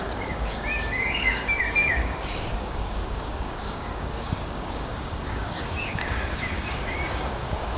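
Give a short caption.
Small birds chirping and singing on and off over a steady low rumble.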